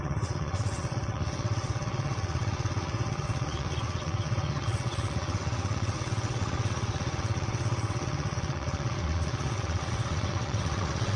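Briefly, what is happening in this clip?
Vehicle engine idling steadily with a low throb.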